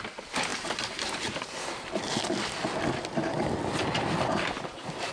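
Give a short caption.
Handling noise: scattered rustles, scrapes and a few light knocks of hands working thick electrical cable and a fish tape up among wooden floor joists.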